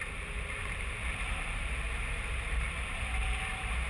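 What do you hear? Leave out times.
Airflow rushing over a GoPro camera on a HobbyKing Phoenix 2 m RC glider in flight. There is a deep buffeting rumble and faint whistling tones that slide up and down in pitch.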